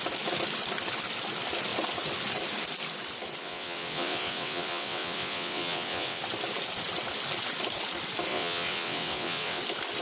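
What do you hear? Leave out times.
Steady heavy rain hissing down.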